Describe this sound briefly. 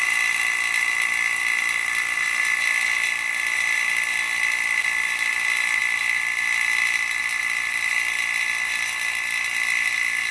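Electric vacuum pump running steadily, a constant high-pitched drone, as it evacuates a resin-filled vacuum chamber to about 20 inches of mercury during vacuum stabilizing of wood.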